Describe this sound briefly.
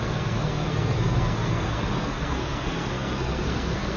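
Steady outdoor night background.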